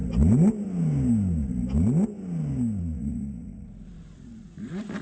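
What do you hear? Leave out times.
Porsche 991 GT3's 3.8-litre flat-six, breathing through a GMG sport exhaust centre section, is blipped again and again from idle, each rev rising and falling quickly.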